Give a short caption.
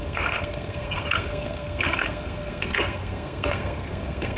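Hoe blade chopping and scraping into soil.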